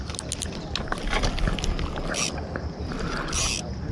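Spinning fishing reel being handled and cranked to bring in line, with a few sharp clicks in the first second, then soft scratchy winding noise and two brief hissy bursts. The line is coming in after pulling free of lake weeds.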